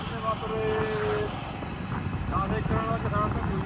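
Steady low engine and road rumble from the vehicle being ridden in, with a voice heard twice over it, once holding a long note about a second in and again briefly near three seconds.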